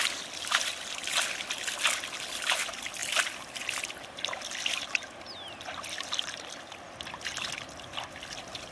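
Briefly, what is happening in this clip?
Hands splashing and swishing in shallow river water at the bank.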